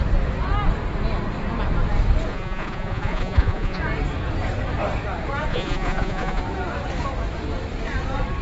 Daren Rd., Yancheng Dist. - Traditional Market
Walking through the Traditional Market